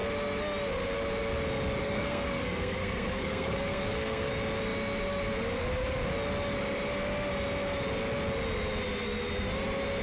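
Steady whine of the RC Leading RC126's small electric motors and propellers in flight, heard loud and close from the model's onboard camera. Two close tones waver up and down together as the throttle shifts.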